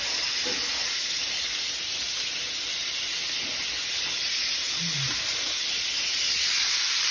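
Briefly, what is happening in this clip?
Seasoned shrimp and chicken sizzling in oil in a frying pan.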